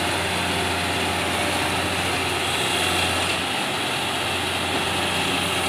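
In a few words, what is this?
combine harvester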